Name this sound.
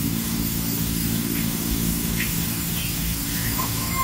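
bird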